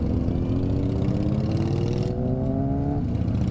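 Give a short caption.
Motorcycle engine riding in traffic, its pitch climbing repeatedly as it accelerates and dropping back at each gear change, with other vehicles passing.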